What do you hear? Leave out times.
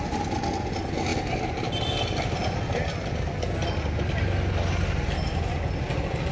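Busy street ambience: vehicle engines and people talking.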